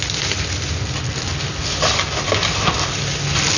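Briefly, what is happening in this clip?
Soft rustling and crinkling of a banana leaf and a thin plastic glove as the leaf is folded into a cone around sticky rice.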